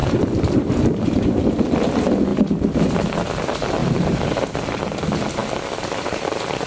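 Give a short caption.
Heavy tropical rain falls steadily on roofs and concrete paths, with a constant hiss of drops.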